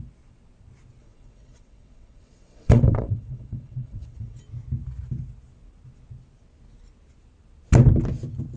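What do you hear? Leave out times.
A heavy meat cleaver, a restored antique hog splitter, chopping a purple-top turnip on a metal tray.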